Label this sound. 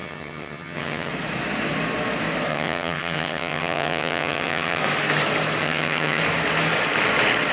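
engine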